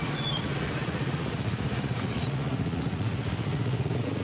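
Car engines running at low revs as cars drive slowly past one after another: a steady engine sound with a fine low pulsing.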